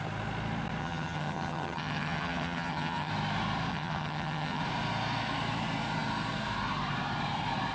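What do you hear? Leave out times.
Farm tractor engine running steadily under load as it pulls a multi-row field implement, getting louder as it comes closer.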